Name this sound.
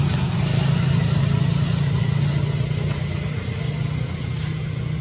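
engine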